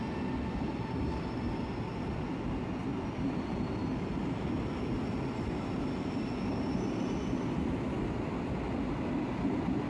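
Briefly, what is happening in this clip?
ED250 Pendolino high-speed electric multiple unit pulling out of the station and rolling past at close range: a steady rumble of wheels on rail that grows gradually louder, with faint high whining tones above it.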